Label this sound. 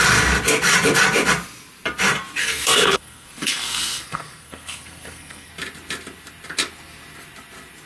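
hand saw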